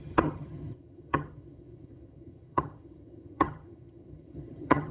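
Knife cutting through firm tofu and knocking on a wooden cutting board, five single chops at uneven intervals.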